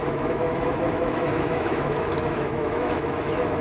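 A steady mechanical hum with a constant faint tone, unchanging throughout.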